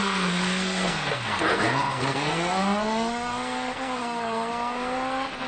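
BMW 318 iS rally car's four-cylinder engine at full effort. The revs fall steeply to a low point about a second in as the car slows for the corner. They then climb again as it accelerates away, running high with two brief dips at gear changes.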